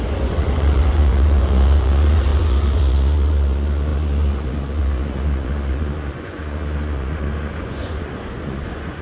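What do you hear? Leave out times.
Road and wind noise while riding an electric scooter in heavy city traffic.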